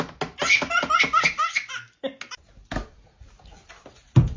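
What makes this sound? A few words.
laughter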